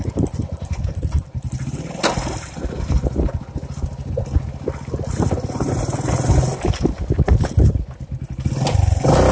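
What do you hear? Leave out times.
Motorcycle engine running while riding, its pitch rising and falling with the throttle.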